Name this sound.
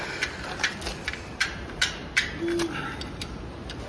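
wrench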